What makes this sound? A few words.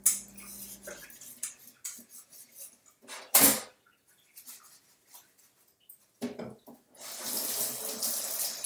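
kitchen sink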